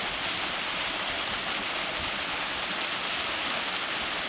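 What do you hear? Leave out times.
A fast mountain stream rushing steadily.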